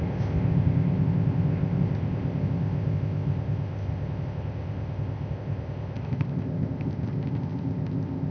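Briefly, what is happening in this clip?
Combine harvester running steadily while cutting, a constant low engine and machinery drone.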